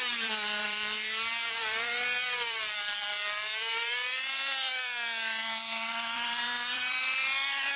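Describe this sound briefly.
Fox .36X two-stroke glow engine of a model airplane running at high speed in flight.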